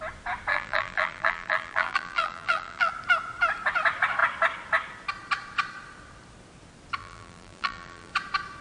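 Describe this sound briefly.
Turkey yelping.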